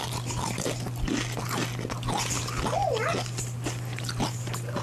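Close crunching and chewing of dry, crisp Mamee Monster snack noodles: a loud crunching bite in the first second, then a run of smaller crunches as they are chewed.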